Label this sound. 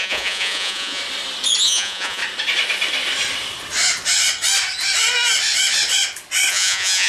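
parrot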